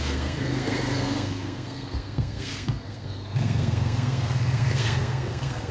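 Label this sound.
engine drone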